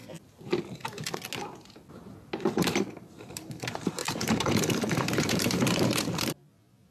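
Hard plastic wheel of a child's ride-on toy tractor rolling over gritty concrete and onto rubber toy crocodiles, grit crackling and clicking under the tyre. A cluster of sharp clicks comes about two and a half seconds in, then a dense crackling that cuts off abruptly near the end.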